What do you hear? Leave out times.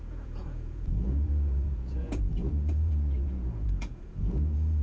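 Rally car engine heard from inside the cabin.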